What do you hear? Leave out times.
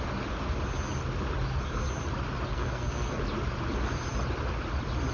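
Steady rush of river water.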